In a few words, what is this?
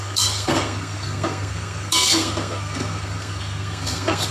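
spatula and wok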